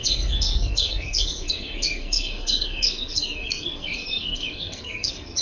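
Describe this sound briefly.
Small birds singing and chirping.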